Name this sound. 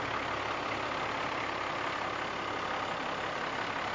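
diesel engine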